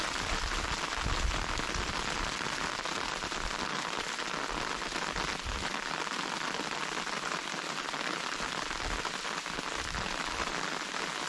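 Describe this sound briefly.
Steady rain falling and pattering on surfaces, an even hiss throughout. A few low thumps stand out.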